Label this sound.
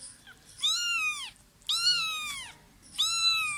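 kitten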